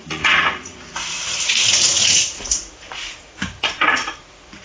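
Dry rustling and scraping in short bursts as the papery skin is peeled off a white onion with a kitchen knife on a wooden cutting board.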